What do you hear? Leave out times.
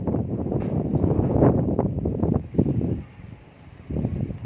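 Gusty wind noise on the microphone, a rough low rumble that swells and drops.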